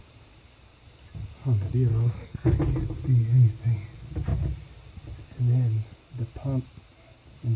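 A man's voice speaking in short phrases that the recogniser did not catch, with a couple of sharp knocks about two and a half and four and a half seconds in.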